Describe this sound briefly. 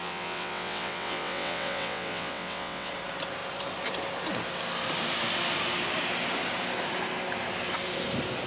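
Windshield wipers of a 2016 Honda Pilot sweeping back and forth over the glass, heard from inside the cabin: a whirring wiper motor that rises and falls with each sweep, with small clicks.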